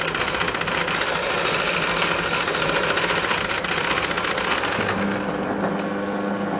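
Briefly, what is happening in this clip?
Metal lathe running, its tool cutting the face of a cast flywheel with a dense rattling hiss.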